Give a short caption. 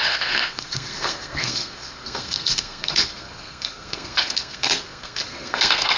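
Playing cards being handled and flipped through by hand: scattered light clicks and snaps of card stock.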